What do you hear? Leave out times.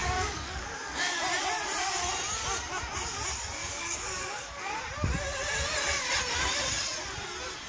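Radio-controlled model car running on a dirt track, its small motor whining and rising and falling in pitch as it speeds up and slows through the corners.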